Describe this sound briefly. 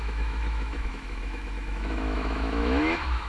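Dirt bike engine running under load on a trail, its pitch rising and falling with the throttle.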